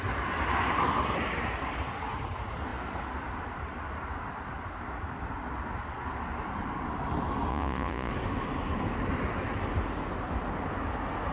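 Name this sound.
road traffic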